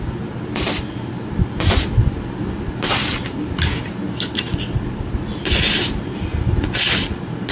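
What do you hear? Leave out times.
WD-40 silicone lubricant aerosol sprayed through its straw onto pistol parts in about eight short hissing bursts.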